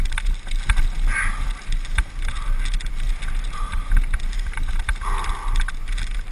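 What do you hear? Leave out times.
Wind rumble on the microphone of a camera riding along a rutted, muddy track.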